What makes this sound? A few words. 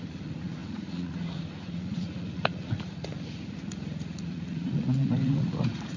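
engine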